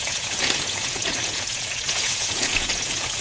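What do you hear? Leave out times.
Hot oil sizzling in a pot as food deep-fries.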